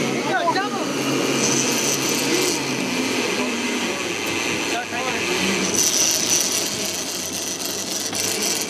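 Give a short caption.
Boat running fast on four Mercury outboard motors, the motors humming under the rush of the wake and wind on the microphone.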